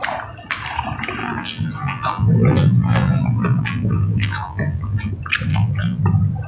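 Wet chewing and lip smacking of people eating with their hands: a quick, irregular string of sharp smacks and clicks.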